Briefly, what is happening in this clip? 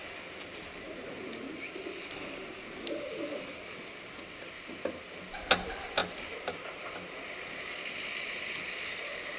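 Homing pigeon cooing.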